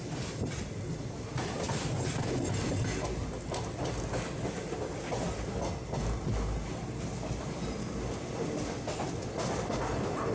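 Indian Railways passenger express coach running, heard from its open door: a steady rumble with irregular clicks and clatter of the wheels on the track.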